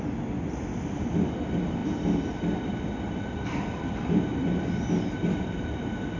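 Double-headed Hitachi Class 395 "Javelin" electric multiple unit moving through the station: its traction motors give a steady high whine, made of several held tones, over the low rumble of the wheels on the rails.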